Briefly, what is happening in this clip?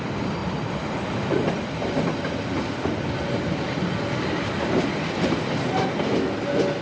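Matterhorn Gotthard Bahn metre-gauge train with a Deh 4/4 baggage railcar pulling out and passing close by. Wheels clatter over the rail joints and squeal thinly on the curves.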